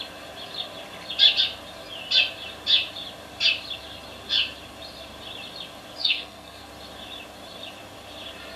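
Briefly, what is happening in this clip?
Male house sparrow chirping.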